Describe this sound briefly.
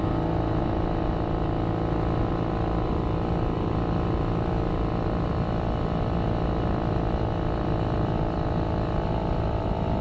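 Motorcycle engine running steadily under way.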